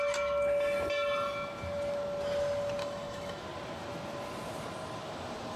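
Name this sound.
bell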